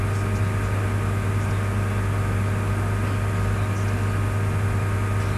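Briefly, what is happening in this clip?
Steady low hum with a faint hiss and a few faint steady tones above it, unchanging throughout: room tone with no speech.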